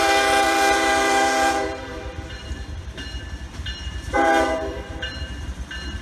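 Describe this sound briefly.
Freight train's multi-chime air horn sounding the grade-crossing signal: a long blast, a short one.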